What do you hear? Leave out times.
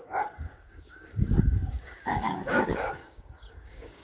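Puppies barking and yipping as they play-fight, in about five short bursts of quick yaps with brief pauses between.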